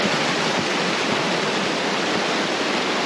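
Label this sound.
waterfall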